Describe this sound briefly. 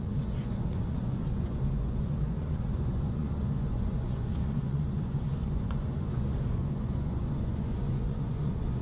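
A steady low rumble throughout.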